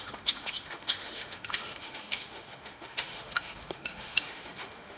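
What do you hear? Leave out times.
Close-miked chewing and mouth sounds, with frequent short sharp clicks, along with chopsticks clinking against a ceramic bowl as food is picked up.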